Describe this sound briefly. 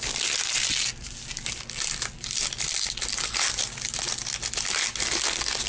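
Foil trading-card pack wrappers being torn open and crinkled by hand, in repeated irregular crackly bursts.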